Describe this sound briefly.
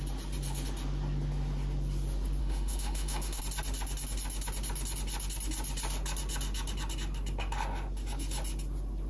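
Drawing on paper. Scattered light strokes of a marker come first.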